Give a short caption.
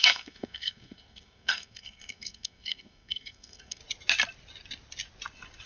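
Bamboo stake, strip and cord being handled and tied close to the microphone.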